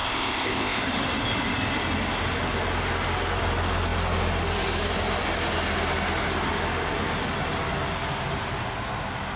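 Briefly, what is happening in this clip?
Class 158 diesel multiple unit, unit 158881, running along the platform: a steady low diesel engine drone with wheels rumbling on the rails.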